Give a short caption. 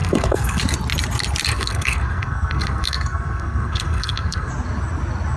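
Keys jangling and clicking on a keyring that holds a car key fob.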